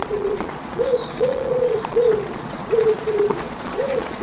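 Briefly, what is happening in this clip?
Rain falling on mud, a steady patter with scattered drip clicks.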